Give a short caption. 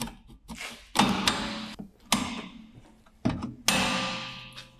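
Steel drum-brake shoes and return springs being levered back into place: a few light metal clicks.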